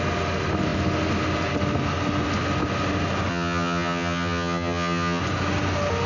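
Mitsubishi truck running down the road, heard from inside the cab: a steady low engine drone under even road noise.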